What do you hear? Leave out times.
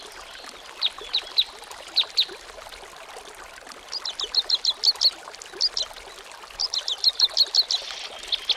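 Waterfall and river rapids rushing in a steady hiss.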